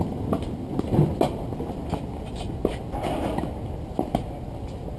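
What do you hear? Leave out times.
Tennis ball being struck back and forth with rackets on an outdoor hard court.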